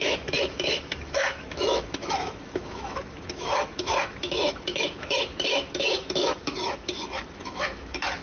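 A steel spoon scrapes and knocks against metal pans in quick repeated strokes, about two or three a second, as chili paste is scraped out into a kadai of hot oil with fried garlic. The paste sizzles as it goes in. The strokes thin out shortly before the end.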